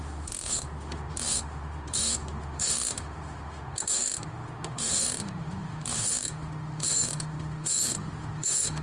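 Socket ratchet clicking in repeated back-strokes, about one burst of rapid pawl clicks a second, as it tightens the bolts holding a car's rear seat latch.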